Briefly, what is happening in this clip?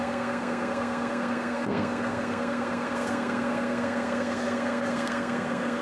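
Microwave oven running with a steady electrical hum.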